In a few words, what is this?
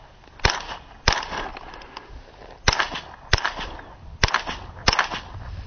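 rifle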